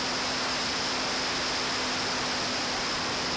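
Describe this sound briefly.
J-Power Sky Surfer RC plane in flight, heard from its onboard mini camera.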